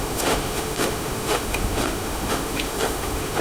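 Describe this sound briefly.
Biting and chewing fresh raw vegetables and leafy shoots dipped in a chili paste: a run of crisp crunches and wet chewing.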